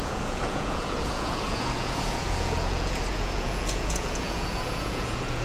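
Street traffic noise, with a motor vehicle's low engine drone growing stronger about one and a half seconds in and easing off near the end.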